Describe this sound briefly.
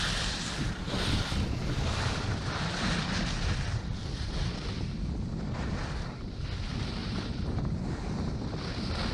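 Strong wind rushing and buffeting the microphone.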